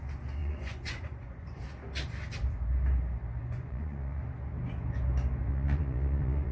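Scattered light clicks and taps of parts being handled as a fuel line is fitted to an engine, over a low rumble of clothing brushing right against the microphone that grows louder from about two and a half seconds in.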